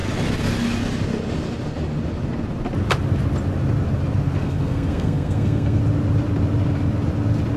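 Bus engine running steadily, a low rumbling hum heard from inside the passenger cabin, with a single sharp click about three seconds in.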